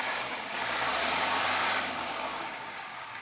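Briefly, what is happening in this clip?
Shibaura D335 compact tractor's diesel engine running and being revved up and back down.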